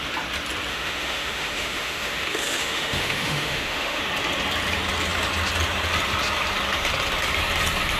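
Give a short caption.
Model train running on the layout's track: a Piko class 110 electric locomotive hauling ACME passenger coaches, with a steady rolling hiss, fine rapid ticking of wheels over rail joints and a low motor hum.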